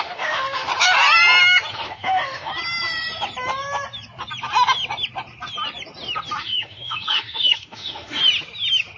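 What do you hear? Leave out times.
A flock of chickens calling: many short, high, falling peeps typical of young chicks, mixed with clucking.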